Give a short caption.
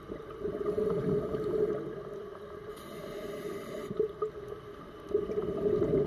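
Scuba diver breathing through a regulator.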